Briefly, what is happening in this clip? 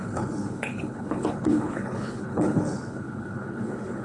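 Hands signing close to the microphone: a few irregular soft slaps and taps of hand against hand or body.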